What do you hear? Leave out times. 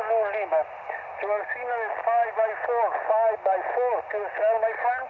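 A distant amateur station's voice received on 10-meter single sideband through a Yaesu FT-818 transceiver's speaker. The speech is thin and narrow, with steady band hiss under it.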